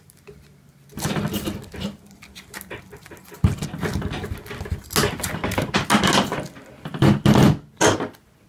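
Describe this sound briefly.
Lineman's pliers snipping through the stripped plastic jacket and thin metal armour of a fiber-optic cable, with irregular crinkling and rustling as the pieces are handled.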